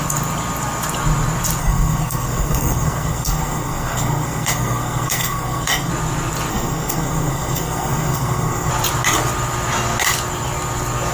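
A metal spoon clicking sharply against a ceramic plate while cutting into mango: three clicks near the middle and two more near the end, over a steady low hum.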